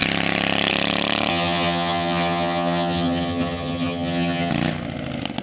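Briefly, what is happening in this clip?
Racing lawnmower's Kawasaki twin-cylinder engine, governor removed, running hard.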